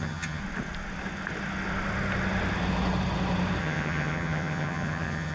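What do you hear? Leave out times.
Small boat motor running with a steady hum.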